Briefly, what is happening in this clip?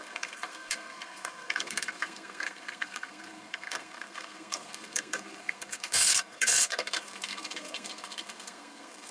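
Screws and a plywood frame being handled on a cabinet top: light clicks, taps and rubbing.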